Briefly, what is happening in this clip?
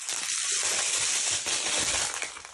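Small plastic bags of diamond-painting drills crinkling and rustling as they are handled and sorted.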